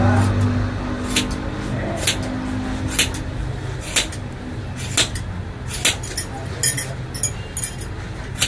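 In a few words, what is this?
scissors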